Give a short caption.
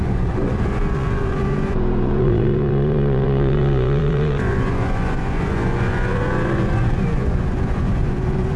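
2008 Audi R8's 4.2-litre V8 engine running on the move, over a steady rushing noise.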